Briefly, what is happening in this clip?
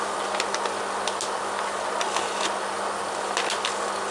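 Goldfish gulping freeze-dried bloodworms at the water surface.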